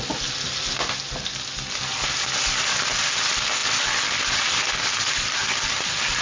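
Ginger and garlic paste sizzling in hot melted butter in a nonstick pan. The sizzle gets louder about one and a half seconds in, when a spatula starts stirring the paste through the butter, with light scrapes and taps against the pan.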